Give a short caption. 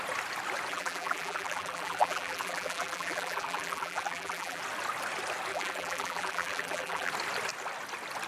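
Steady splashing of a sheet-waterfall spillway pouring into a koi pond.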